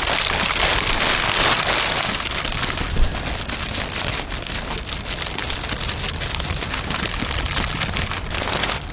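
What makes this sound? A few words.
paper wrapper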